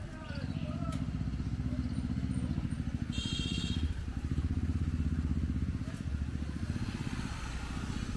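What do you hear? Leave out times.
Street traffic.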